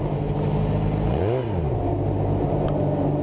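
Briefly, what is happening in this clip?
Kawasaki ZZR600E inline-four engine running hard at sustained high speed.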